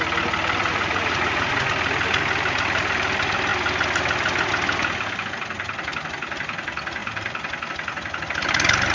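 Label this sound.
tractor engine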